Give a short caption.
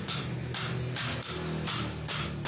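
Hand hammer striking steel on an anvil.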